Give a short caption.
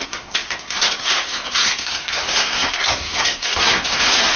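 Thin plastic protective film being peeled off an acrylic shower base, crinkling and crackling unevenly.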